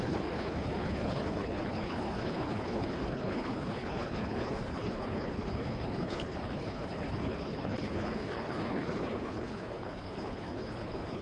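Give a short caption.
Steady rushing of surf and wind at the seaside, with a thin high whine held steady throughout.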